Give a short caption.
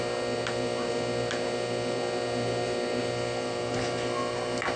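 Steady electrical hum.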